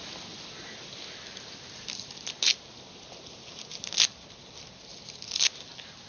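Frying over a wood-fire stove: a steady low sizzle broken by three short, sharp crackles, the first a quick little cluster.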